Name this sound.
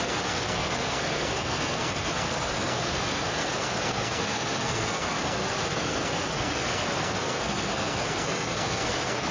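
waterfall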